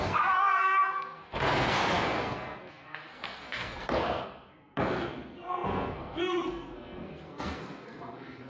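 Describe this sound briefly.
Wrestlers' bodies landing on the ring mat with heavy thuds, mixed with shouting from a small crowd.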